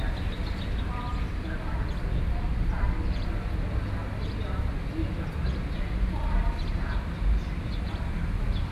左營區埤東里, Kaohsiung City - Sitting in front of the square
Sitting in front of the square, Birdsong sound, Hot weather, Tourist area, Traffic Sound
Kaohsiung City, Taiwan, 15 May, 11:16